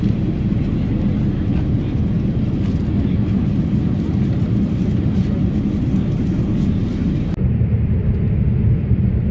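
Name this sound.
airliner cabin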